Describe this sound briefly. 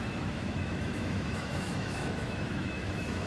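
Union Pacific double-stack container train rolling past at close range: a continuous loud noise of steel wheels on the rails as loaded well cars go by.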